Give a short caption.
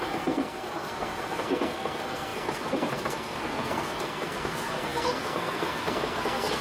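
Inside a 701-series electric commuter train running along the line.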